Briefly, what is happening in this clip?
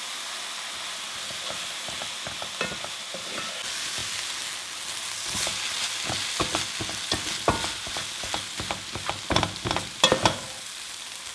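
A wooden spatula stirs and scrapes a fried bulgur and onion mixture in a non-stick pan, making rapid clicks.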